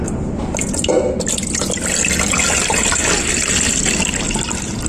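Coconut water being poured from a container into a pan, splashing steadily for about three and a half seconds and easing off near the end. It is preceded by a couple of light knocks about a second in.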